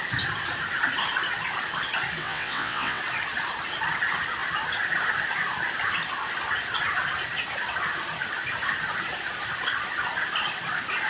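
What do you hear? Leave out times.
Steady rain, a dense patter of countless drops.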